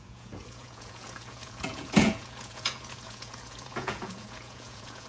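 Kofta curry masala bubbling in the pan as it fries down with its oil risen to the top, over a steady low hum. A few knocks come through, the loudest a little over one and a half seconds in.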